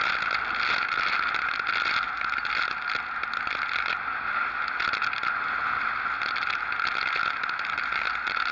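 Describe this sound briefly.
Hurricane wind buffeting and rain pelting a camera mounted on the outside of a moving pickup truck.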